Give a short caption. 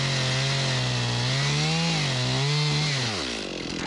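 Stihl top-handle chainsaw running at full throttle, cutting through a tree trunk.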